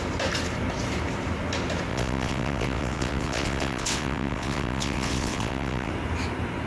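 Irregular light clicks and taps of kittens' claws and paws scrabbling on aluminium drink cans and a hard floor, over a low steady hum.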